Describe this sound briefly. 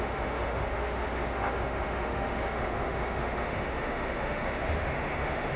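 Heavy truck engine running steadily.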